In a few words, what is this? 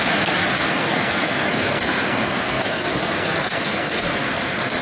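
rain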